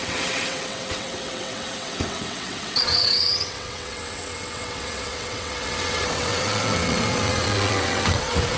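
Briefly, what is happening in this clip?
Power drill with a hole saw cutting a drain hole through the fibreglass crash bulkhead, in several louder spells over a steady hum.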